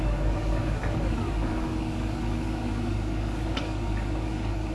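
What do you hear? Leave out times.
Heavy diesel engine running steadily at a low, even speed.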